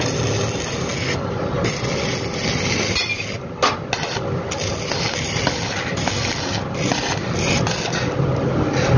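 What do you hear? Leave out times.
Steel stock being cut and handled in a metal workshop: scraping and rubbing of metal with repeated clanks and knocks, changing abruptly several times.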